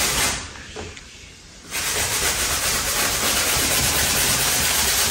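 Stiff bristle brush scrubbing fairly dry oil paint into a stretched canvas: a scratchy rubbing in short, quick strokes. It breaks off briefly about a second in, then carries on steadily.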